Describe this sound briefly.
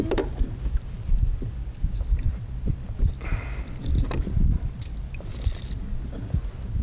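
Scattered metallic clicks, knocks and rustles as a bass is unhooked from a crankbait with metal pliers and handled on a plastic kayak, over a steady low rumble.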